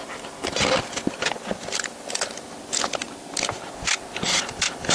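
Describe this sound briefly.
Irregular sharp clicks and scrapes of small metal hardware and tools being handled on a wooden workbench, over a faint steady hum.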